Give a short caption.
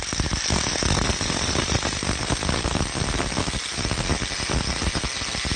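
Angle grinder with a thin 107 x 1.2 mm abrasive metal cutting wheel cutting through a 16 mm solid stainless steel rod. The motor whines steadily while the wheel grinds into the steel with a harsh rasp.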